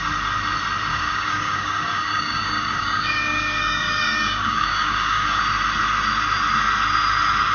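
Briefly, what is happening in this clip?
Small electric motor of a model railway locomotive running on the track.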